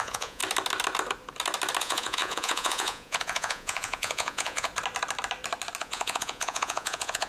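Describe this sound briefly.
Fast typing on a Corsair K60 RGB Pro mechanical keyboard with linear Cherry Viola switches: a dense run of key clacks broken by a few brief pauses. A light spring sound comes through, with the plastic case beneath the switches acting as a resonance box.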